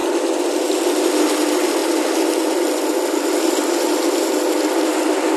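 Steady rushing of water with a faint steady hum, the sound of a fishing boat running at sea, with a short click at the very start.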